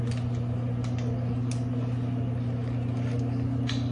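A steady low electrical-type hum, with a few faint soft clicks while a person drinks from a plastic sports-drink bottle.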